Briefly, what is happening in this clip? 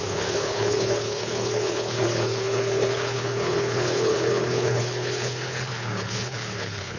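Pickup truck engine revving hard as the truck drives through a mud bog pit.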